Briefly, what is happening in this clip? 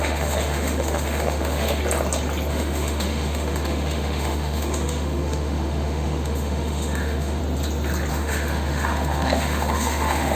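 Hot masala chai poured from a steel pan into ceramic cups: a faint, steady trickle of liquid, over a steady low hum.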